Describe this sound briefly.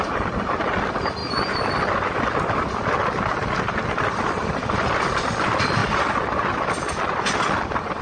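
Indian Railways express train running at speed, heard from an open coach doorway: a steady rolling noise of wheels on the rails mixed with rushing air, with a few brief louder rushes.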